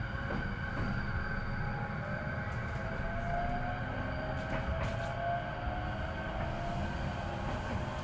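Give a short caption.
Interior sound of a JR East E233-5000 series electric train's motor car pulling away: a steady low rumble with faint tones from the traction motors' inverter rising slowly as the train gathers speed.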